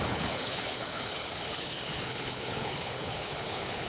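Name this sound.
diesel locomotive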